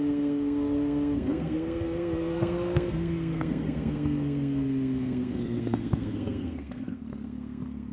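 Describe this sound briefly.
Triumph Street Triple 675's inline three-cylinder engine through an Arrow 3-2 exhaust with dB-killer, heard from the rider's seat while riding.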